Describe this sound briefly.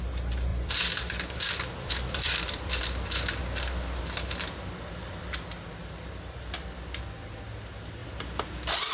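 Scattered clicks and taps of a plastic Honda Vario 150 headlight housing being handled and worked on with a small handheld tool.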